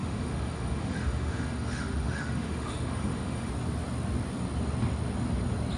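Birds calling over a steady low rumble: a few faint chirps between about one and two and a half seconds in, then one louder call near the end.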